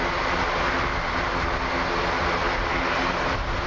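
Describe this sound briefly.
Airbus A400M's four TP400-D6 turboprop engines and eight-bladed propellers running as the aircraft taxis: a loud, steady drone with a low hum of several steady tones.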